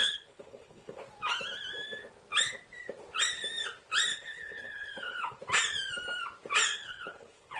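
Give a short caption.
Newborn golden retriever puppies squeaking and crying.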